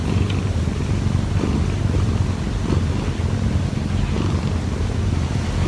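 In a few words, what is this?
cat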